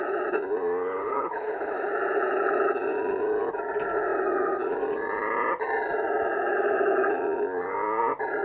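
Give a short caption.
Howler monkey roaring.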